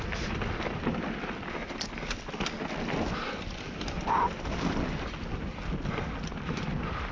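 Mountain bike descending a dirt singletrack: steady tyre noise over dirt and leaves with wind on the microphone, and frequent clicks and rattles from the bike over bumps. A brief louder noise about halfway through.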